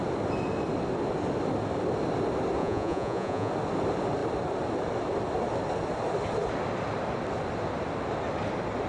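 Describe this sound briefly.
Postojna Cave tourist train running along its narrow-gauge track: a steady rumble of wheels on rails, heard from aboard an open carriage.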